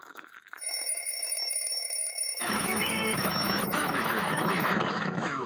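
An alarm clock ringing loudly, starting suddenly about half a second in and cutting off about a second before the end. A dense noisy rush joins it about halfway through.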